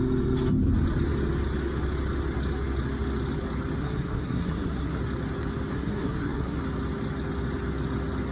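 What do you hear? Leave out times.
Automated side-loader garbage truck idling, its diesel engine running steadily.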